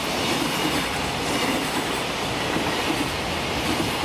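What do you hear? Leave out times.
Long container freight train passing at speed.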